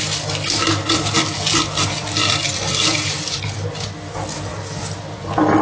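Artificial berry and pine stems rustling as they are handled in a glass vase. Near the end come two sharp knocks as the stems strike the glass while the bunch is pulled out.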